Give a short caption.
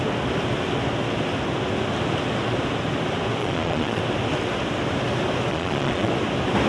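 Steady rushing of a fast mountain river running over rapids, an even, unbroken roar of water.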